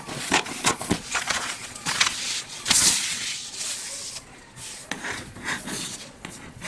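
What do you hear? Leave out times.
Scissors cutting through stiff brown pattern paper: a long run of quick snips and crackling paper, with short pauses between cuts.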